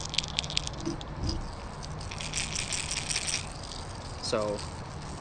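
Internal rattles of two topwater popper lures, a Megabass Pop Max and a River2Sea Bubble Walker, shaken by hand to let their knock be heard: a fast run of clicking, a short pause, then a second run of clicking. The two lures have a different knock.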